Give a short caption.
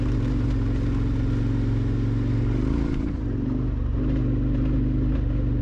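KTM 1290 Super Adventure R's V-twin engine running steadily under way on a dirt track, its note shifting in pitch a few times as the revs change. Wind and tyre noise rush under it.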